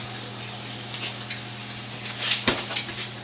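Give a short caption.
Sausages sizzling quietly in a frying pan as a spatula turns them, with a few spatula knocks and scrapes against the pan.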